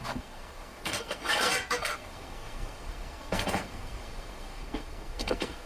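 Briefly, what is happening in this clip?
Camp cooking gear being handled: irregular clinks and knocks of metal pots, pans and utensils, some ringing briefly, over a low rumble of wind on the microphone.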